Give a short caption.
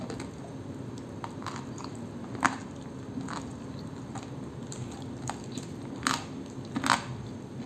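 Dry lump of Koksol edible clay being bitten and chewed.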